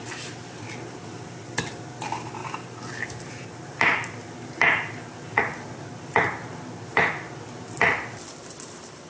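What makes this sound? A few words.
kitchen knife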